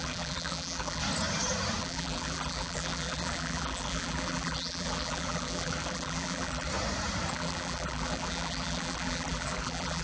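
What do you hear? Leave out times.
Riverside ambience: a steady low background hum with many faint, short, high-pitched bird calls scattered throughout.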